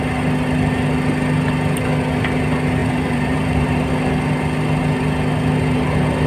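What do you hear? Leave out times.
Steady low machine hum.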